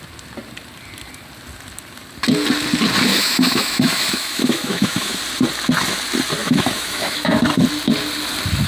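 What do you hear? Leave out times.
Chopped goat testicles, onions, dried red chillies and curry leaves sizzling in oil in a large metal pot over a wood fire. A long metal ladle scrapes and clatters against the pot as the mixture is stirred.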